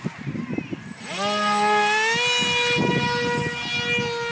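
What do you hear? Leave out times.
Electric motor and 7x5 propeller of a small foam RC jet.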